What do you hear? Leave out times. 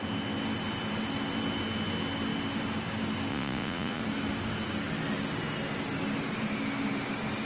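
Bao Yuan Tong CNC laser cutter running while cutting a sheet.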